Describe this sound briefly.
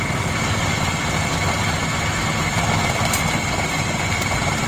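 Small wood lathe running steadily with a constant whine and low hum, while sandpaper rubs against the spinning wooden spindle, adding a steady hiss.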